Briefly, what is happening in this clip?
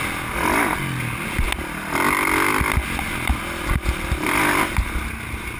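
Dirt bike engine revving up and easing off again and again as the rider works the throttle through the gears, heard from the rider's helmet. Short sharp knocks and clatter come from the bike going over bumps.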